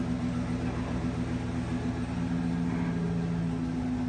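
Pickup truck engine idling steadily, with a short knock near the end.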